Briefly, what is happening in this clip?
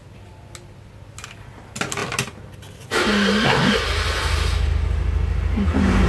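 Light clicks and rustles of paper being handled.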